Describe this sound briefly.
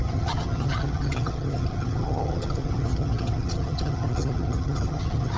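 Steady low hum inside a car cabin, with faint scattered clicks and rustles of a paper fry carton being handled and fries being chewed.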